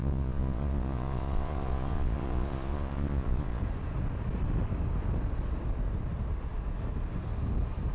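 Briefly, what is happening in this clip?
Motorcycle engine running under way with heavy wind noise over the microphone.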